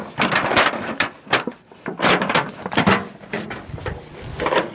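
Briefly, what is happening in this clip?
Aluminium foil covers on catering pans crinkling and rustling as the pans are handled, with irregular crackles and knocks against the table.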